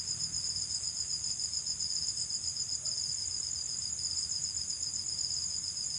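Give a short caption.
Crickets chirping in a faint, steady night-time chorus.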